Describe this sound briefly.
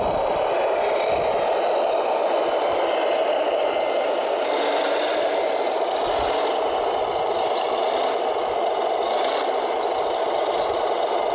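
Radio-controlled Volvo L250G wheel loader running steadily as it works gravel.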